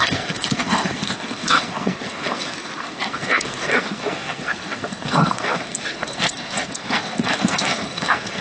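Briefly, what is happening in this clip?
Portuguese Water Dog running on grass: faint, irregular thuds and taps of its paws.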